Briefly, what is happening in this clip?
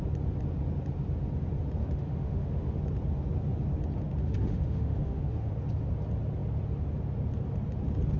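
Semi truck's diesel engine running steadily with tyre and road noise, heard inside the cab while cruising at freeway speed: a constant low hum.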